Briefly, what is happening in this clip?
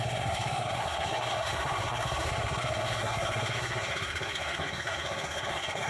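Homemade articulated mini tractor running on a walk-behind tractor's engine, driving across the field.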